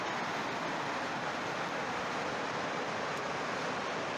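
Steady rushing of white water from river rapids, an even hiss with no rhythm or breaks.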